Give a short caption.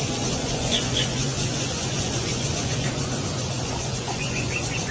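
Weaver birds calling.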